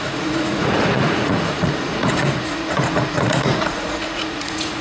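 Screwdriver clicking and scraping in the plastic door-handle recess of a ZAZ Vida's door card as a self-tapping screw is backed out: a run of small irregular clicks from about one to four seconds in.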